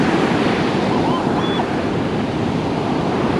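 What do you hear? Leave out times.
Ocean surf breaking and washing up the beach in a steady rush, with some wind on the microphone.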